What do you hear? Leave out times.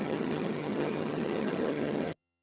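Freight cars of a mixed train, covered hoppers and boxcars, rolling past, their steel wheels clattering over the rail joints in a steady rumble.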